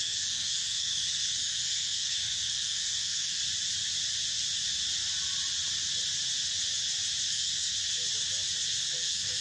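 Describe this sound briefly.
A steady insect chorus of crickets or cicadas, a constant high-pitched buzz that holds unchanged throughout.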